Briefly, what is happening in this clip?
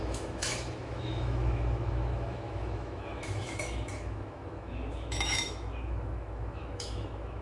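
Metal cooking utensil clinking and scraping against cookware in four short bursts, over a steady low rumble.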